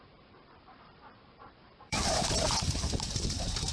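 A German Shepherd panting softly in a quick, even rhythm. About two seconds in, this cuts to a sudden loud rushing noise that stays steady.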